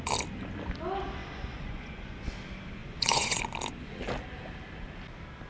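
Close-up sipping and slurping of a drink from a cup, with a short slurp near the start and a longer one about three seconds in, over a low rumble.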